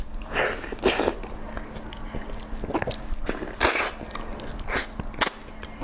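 Close-up eating sounds of soft durian flesh being bitten and chewed, with irregular wet mouth noises about once a second.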